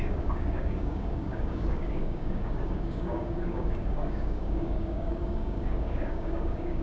Cherbourg, France - The Sunken Hum Broadcast 286 - The Ferry Sounds Like A Ray Bradbury Novel - 13 Oct 2013
Taking the ferry from Cherbourg in France to Rosslare in Ireland. The voice coming over the pa sounded very like something out of an old 1984-esque sci fi novel
13 October